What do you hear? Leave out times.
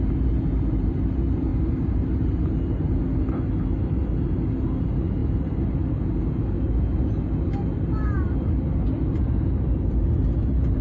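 Airliner cabin noise on final approach: a steady rush of engine and airflow noise with a constant low hum, holding level throughout.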